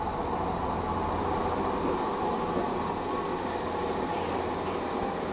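Nankai Line electric commuter train pulling into the platform and running slowly past close by: a steady hum from its motors and wheels on the rails.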